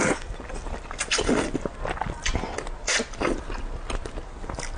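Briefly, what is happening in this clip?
A person slurping rice noodles out of a chilli broth with chopsticks and chewing between mouthfuls.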